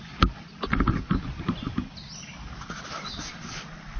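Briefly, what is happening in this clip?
A metal camping pot on a small canister gas stove clinks and knocks several times.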